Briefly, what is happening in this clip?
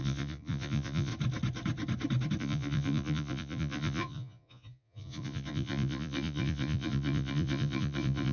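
Fast back-and-forth scrubbing of a small metal part with a yellow abrasive, scouring off black grime.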